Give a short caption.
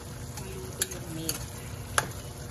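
Sliced pork sizzling in a non-stick wok while a plastic spatula stirs it.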